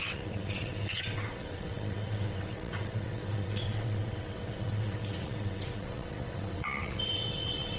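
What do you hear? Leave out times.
Kitchen handling sounds: light taps and clinks of a bowl, spoon, glass jars and an oil bottle on a counter.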